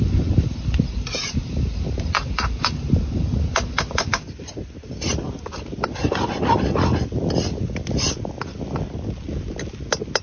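Metal ladle stirring and scraping frying onions in a metal kadhai, knocking sharply against the pan several times: a quick run of knocks between about two and four seconds in, and a few more near the end.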